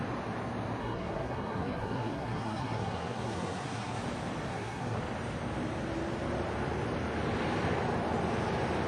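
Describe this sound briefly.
Street traffic noise: passing cars, steady throughout.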